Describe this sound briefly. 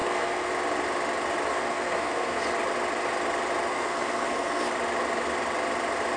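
Home-movie film projector running steadily, its motor and film mechanism giving a constant mechanical hum with several steady tones.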